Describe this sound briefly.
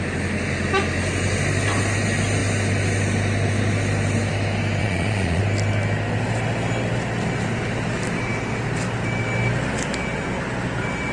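Diesel engine of a loaded sugarcane truck running steadily, with a reversing alarm beeping repeatedly over it.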